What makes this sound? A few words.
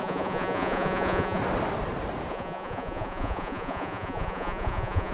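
ocean waves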